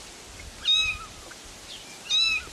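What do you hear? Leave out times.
Kitten mewing over and over.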